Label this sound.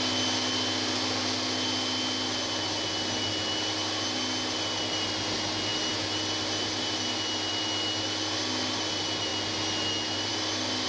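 belt sander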